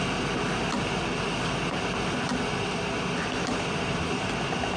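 Steady hiss of a television showing static, with a few sharp clicks about a second apart from a rotary telephone being dialed and handled.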